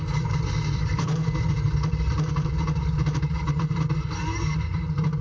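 Race car's engine and Samsonas five-speed dog-box gearbox heard from inside the stripped cabin, in second gear and coming off about 5,000 rpm down toward idle as the car slows. A gear whine glides up and down in pitch near the end, over many sharp ticks of loose gravel.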